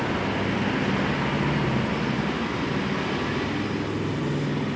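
Steady background rumble and hiss, with faint low droning tones that fade in and out.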